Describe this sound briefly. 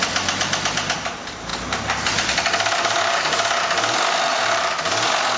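AMC Eagle engine running with a rapid, loud knocking, its speed rising and falling several times. The knock was first called huge rod knock, but the owner later doubts it is bottom-end noise because it seems too rapid.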